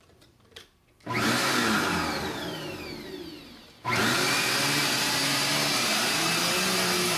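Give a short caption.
Upright vacuum cleaner on carpet.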